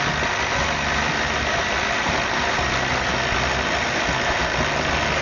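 Ryobi brushless cordless impact driver in impact mode 3, hammering loudly and steadily as it bores a 1-inch paddle bit into a timber board under load.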